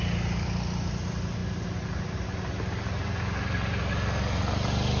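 ATV engines running steadily as the quads ride slowly past one after another.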